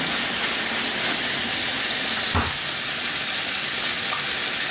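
Chicken frying in hot oil, a steady sizzle, with a single knock about halfway through.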